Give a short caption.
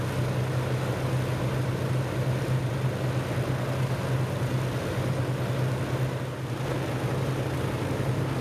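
Avro Lancaster bomber's Merlin V12 engine running steadily on the ground, its propeller turning, with a deep even drone.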